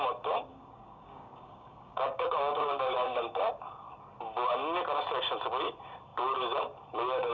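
Speech only: a man talking in Telugu, played from a laptop's speaker, sounding thin like a radio. There is a pause of about a second and a half shortly after the start.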